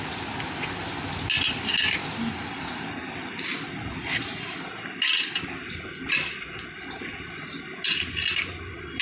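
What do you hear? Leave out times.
A hand mixing sattu flour with chopped onion in a steel plate, its bangles clinking against each other and the plate: irregular sharp clinks, some in quick pairs or clusters, over a steady background hiss.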